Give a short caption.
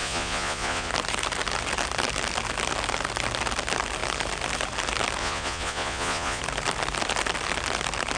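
Steady rain falling on wet sand and concrete, an even hiss that does not change.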